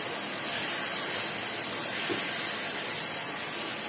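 Vegetables sizzling steadily in hot oil in a non-stick wok over high heat as they are stirred with a plastic spatula.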